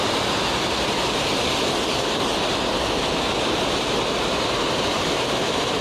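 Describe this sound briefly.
Water pouring over a low concrete spillway dam: a steady, unbroken rush of falling water.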